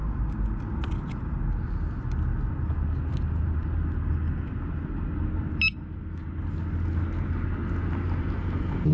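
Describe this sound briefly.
Ebike battery connector plugged back in by hand.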